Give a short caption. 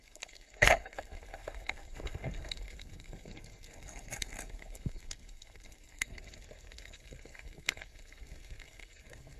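Muffled underwater sound around a diver's camera.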